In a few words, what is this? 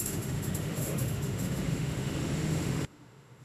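pouring beer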